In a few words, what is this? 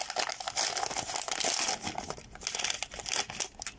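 candy wrapper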